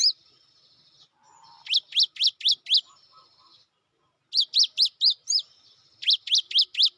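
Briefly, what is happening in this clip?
Cinereous tit (gelatik batu) singing.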